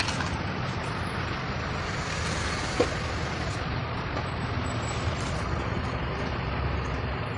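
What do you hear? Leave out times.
Steady low rumble and hiss of background noise.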